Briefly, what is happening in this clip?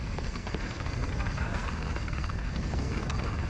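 Mountain bike rolling down a rough downhill dirt trail: steady tyre and trail noise with scattered clicks and rattles from the bike, over wind rumbling on the microphone.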